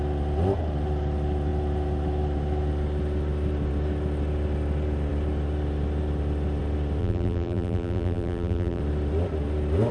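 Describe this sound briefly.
Kawasaki ZX25R's inline-four with a Yakuza R7 aftermarket exhaust, idling steadily with two short throttle blips.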